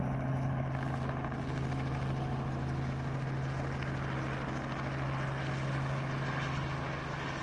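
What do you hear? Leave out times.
Robinson R44 helicopter's piston engine and rotors running steadily as it hovers in and sets down on its skids.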